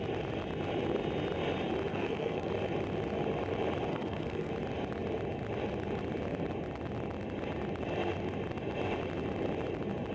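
Steady drone of many motorcycle engines running together, with no single engine standing out.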